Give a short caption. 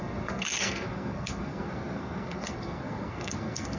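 Light clicks and taps of metal tweezers and fingertips on a clear sheet while leaves are pressed onto sticky tape.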